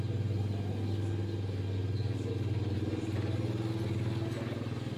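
A small engine running steadily at a constant low hum.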